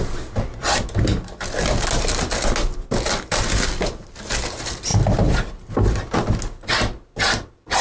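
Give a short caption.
Plastic wrapping and foil trading-card packs being torn open and crinkled by hand, in irregular rustles and sharp snaps with short pauses, along with the light handling of card boxes and cards.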